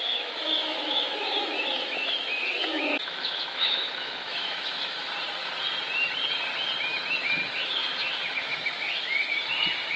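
Small birds chirping, with many short repeated notes, over steady outdoor background noise. A lower rushing noise underneath stops abruptly about two and a half seconds in.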